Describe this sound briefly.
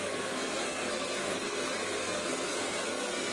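Industrial laser cutting machine running while it cuts sheet metal: a loud, steady rush of noise with a faint constant hum, unchanging throughout.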